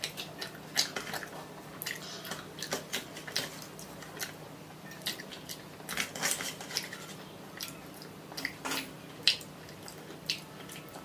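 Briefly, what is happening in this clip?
Close-miked eating sounds from fish and rice eaten by hand: irregular mouth clicks and chewing, with occasional louder clinks of fingers and food against steel plates.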